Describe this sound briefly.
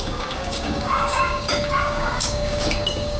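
Tableware clinking during a meal: a few sharp clicks of spoons and plates, with food being handled and eaten.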